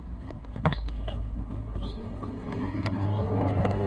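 A small bird chirping short single notes about once a second, over faint clicks and rustles as the chainsaw's air filter is unscrewed and lifted out. A low hum grows louder in the second half.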